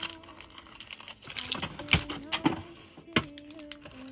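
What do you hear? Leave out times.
Cellophane bags crinkling and clear plastic organizer drawers clicking as bagged acrylic keychains are handled and pulled out, with several sharp clicks among the rustling.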